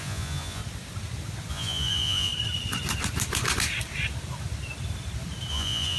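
Junglefowl wings flapping: a quick run of about seven wingbeats, over in under a second, about halfway through.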